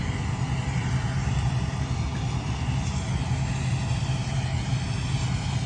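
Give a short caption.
Bizon Rekord combine harvester running steadily, a constant loud engine drone.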